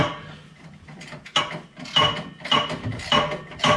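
Hand socket ratchet tightening a battery hold-down bracket screw. The pawl clicks in short bursts, one about every half second, about seven strokes with a metallic ring.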